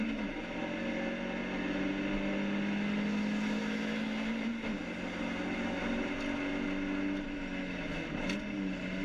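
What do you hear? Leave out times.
Inside the stripped cabin of a BMW 2002 race car, its four-cylinder engine is run hard on track. The engine note climbs in pitch and drops again over and over as the driver shifts and lifts. The car is being short-shifted as much as possible because of an ongoing overheating problem.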